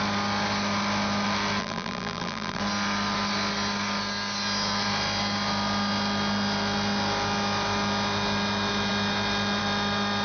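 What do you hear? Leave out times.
SAC F60 window-making machine running: its electric motors and spindles hum steadily.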